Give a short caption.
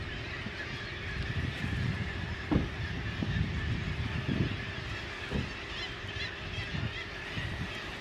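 Waterfront ambience: seabirds calling over the water, with wind buffeting the microphone in low gusts.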